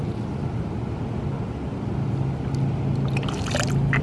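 Water gurgling and trickling around a rubber chicken squeeze toy held under pool water and then lifted out, with a couple of short rising gurgles a little after three and a half seconds in. A low steady hum runs underneath.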